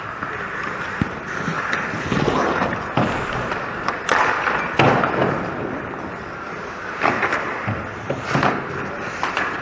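Ice hockey play close to the goal: skate blades scraping the ice, broken by a series of sharp clacks of sticks and puck. The loudest clack comes about four and a half seconds in.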